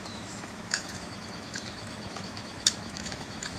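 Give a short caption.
Close-up eating sounds of two people eating rice and chicken curry with their hands: fingers squishing and mixing the rice on the plates, and chewing.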